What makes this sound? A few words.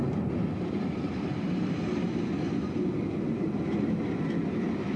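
train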